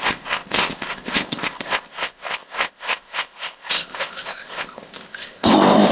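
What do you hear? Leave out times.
Popcorn popping.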